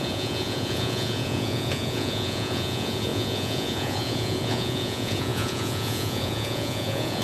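Steady roar of a commercial kitchen's high-pressure gas burner under a kadai, with crabs and masala sizzling in the pan.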